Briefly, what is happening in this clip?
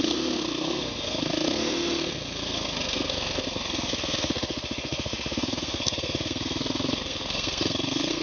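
Off-road motorcycle engine running under way.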